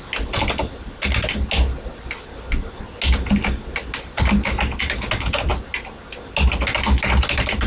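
Typing on a computer keyboard: quick runs of key clicks broken by short pauses, the longest pause about two seconds in and another about six seconds in.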